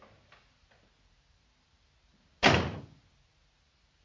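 A door slams shut once, sudden and loud, about two and a half seconds in, after a few faint clicks.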